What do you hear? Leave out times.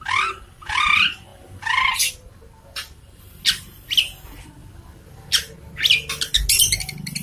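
Caged long-tailed shrike singing: clusters of short, sharp, high calls.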